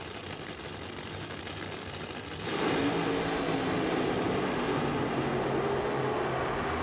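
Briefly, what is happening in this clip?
Two nitro Funny Cars racing down a drag strip.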